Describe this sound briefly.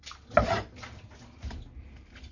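A kitchen knife cutting into a bigeye fish on a plastic cutting board, making irregular sharp knocks and scrapes with quiet gaps between them.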